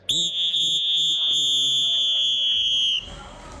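A coach's whistle blown in one long, steady, shrill blast of about three seconds, cutting off near the end.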